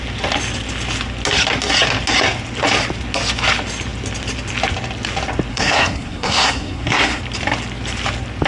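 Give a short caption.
A utensil stirring and tossing chicken and vegetables in a nonstick wok, with irregular clacks and scrapes against the pan.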